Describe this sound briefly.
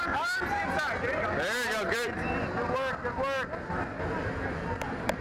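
Crowd of spectators talking and calling out, many voices overlapping, over a steady low hum.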